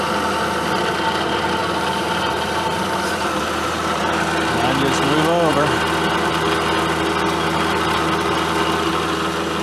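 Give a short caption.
Vertical milling machine with a carbide end mill cutting a slot in a metal block, running steadily at about fifty thou depth of cut. The spindle and the cut make a continuous whir with several steady tones.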